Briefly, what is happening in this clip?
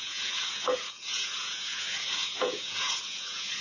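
Grated bottle-gourd halwa sizzling in a metal pan as it is roasted, its sugar syrup cooking off.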